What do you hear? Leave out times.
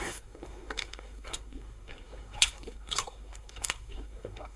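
Close-miked eating of a soft, cream-filled mochi cake: wet, sticky biting and chewing with many short irregular mouth clicks and smacks, over a low steady hum.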